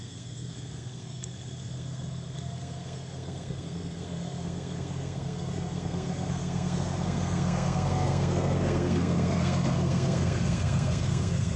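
A motor vehicle's engine approaching, growing steadily louder, loudest about nine seconds in as it passes, then beginning to fade.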